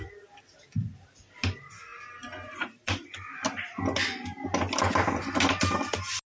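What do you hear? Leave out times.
Small clicks and taps of a smartphone's plastic inner frame and metal tweezers being handled as the frame is pressed into place on the phone.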